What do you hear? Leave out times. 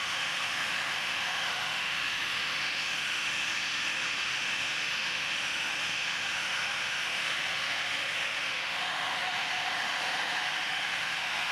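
Gas-engined Mott hammer knife flail mower running steadily under load, its spinning flail blades cutting through brush and small trees.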